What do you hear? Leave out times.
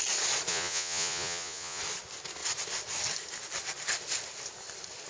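Irregular rustling and short scrapes of a hunting knife cutting along a deer's hide while it is field-dressed, over a steady hiss.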